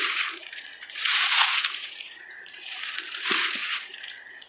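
Footsteps crunching through dry fallen leaves, one slow crunching step about every second and a half.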